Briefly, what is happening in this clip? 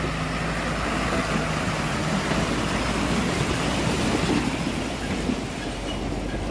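Heavy Tata diesel trucks driving slowly through deep mud, their engines running steadily under load. The engine note shifts up and down several times, loudest close by.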